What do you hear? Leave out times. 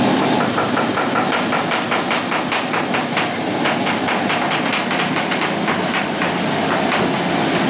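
Metal spatulas clattering on a flat-top griddle in a quick, steady rhythm, typical of steak being chopped for cheesesteaks.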